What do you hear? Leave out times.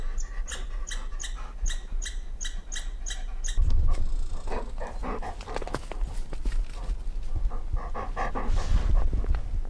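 Campfire crackling.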